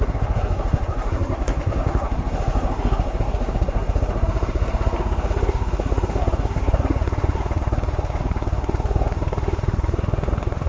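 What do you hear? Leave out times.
Royal Enfield Bullet 500 EFI's air-cooled single-cylinder engine running as the bike is ridden.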